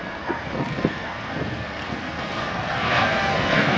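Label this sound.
jet airliner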